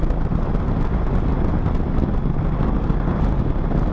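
Wind rushing over a helmet-mounted microphone while cruising at a steady speed on a Triumph Speedmaster 865cc parallel-twin motorcycle, with the bike's low engine and road rumble underneath.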